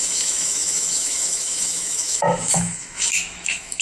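Raw boneless chicken sizzling in hot oil and masala in a steel pan. About two and a half seconds in, a wooden spatula starts stirring it, scraping and knocking against the pan several times.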